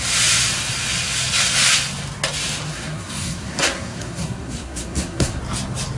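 Dry play sand being scooped from its bag with a plastic cup and poured into a hollow steel tube leg of an anvil stand: a hiss of running sand near the start and again about two seconds in, then a few light clicks and taps as loose grains are moved about on the steel plate.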